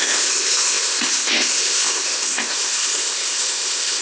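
Onion, tomato and ginger-garlic masala sizzling steadily in a pot over a low flame, with a few sharp clicks, like a spoon touching the metal.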